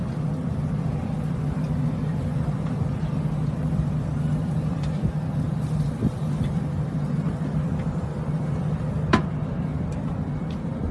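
Ford GT's supercharged V8 idling steadily from its centre exhaust, with one sharp click about nine and a half seconds in. The first throttle blips begin right at the end.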